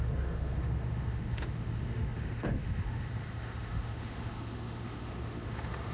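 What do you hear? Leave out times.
2019 Chevrolet 3500HD's gas V8 engine idling steadily, a low even hum.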